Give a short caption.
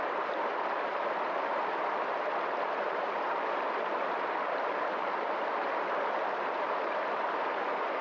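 Stream cascading in white water over boulders: a steady, unbroken rushing and splashing.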